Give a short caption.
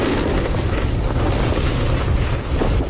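Wind buffeting an action camera's microphone in a deep, steady rumble, over the hiss of a snowboard sliding through fresh powder snow. The hiss swells and fades a few times as the board turns.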